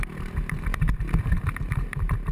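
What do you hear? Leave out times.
Enduro dirt bike engine running at varying throttle on a rough trail, heard through an action camera's microphone with rumbling wind noise and knocks from the bumpy ride.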